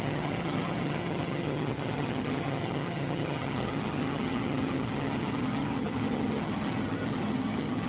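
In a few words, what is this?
motorboat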